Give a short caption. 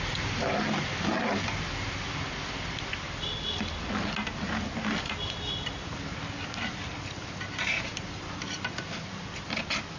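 Scattered sharp clicks and light scraping on a steel plate as a plastic pizza-cutter wheel and fingers break up a large egg omelette.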